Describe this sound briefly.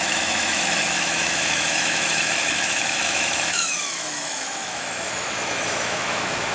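A John Deere four-wheel-drive farm tractor's diesel engine idles steadily.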